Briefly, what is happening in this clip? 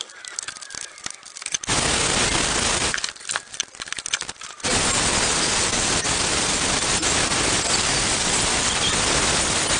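Small angle grinder with a sanding disc grinding rust and underseal off a car's steel floor pan.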